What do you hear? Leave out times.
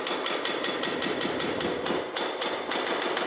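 About 4000 kg hydraulic breaker on a Komatsu 490 LC excavator hammering concrete.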